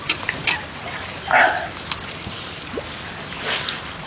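Small water splashes and a few light clicks and knocks as a hooked bass is scooped into a landing net at the side of a boat, mostly quiet, with the loudest splash about one and a half seconds in.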